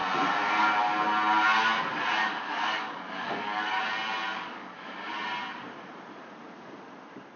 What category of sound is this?
Soundscapes > Urban